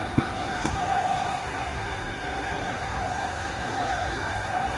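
Vintage Toshiba GV-201C open-reel colour video tape recorder running in playback: a steady mechanical whir and hum with a constant faint whine. There is one small click about half a second in.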